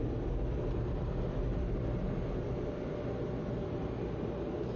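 Steady low rumble of a car's engine and road noise heard inside the cabin as it rolls forward and pulls away, easing slightly about halfway through.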